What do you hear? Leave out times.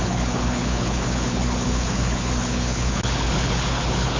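Tractor engine running a PTO-driven grain auger while soybeans pour from a tandem truck into its hopper, a steady engine hum under a dense rushing hiss.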